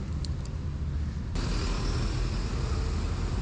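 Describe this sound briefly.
Street traffic noise: a steady low rumble of road vehicles, heard from a moving bicycle.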